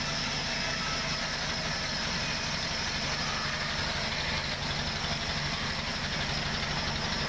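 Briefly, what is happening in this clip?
Large band saw mill running and ripping a wooden plank lengthwise, a steady high-pitched whine over the machine's constant running noise.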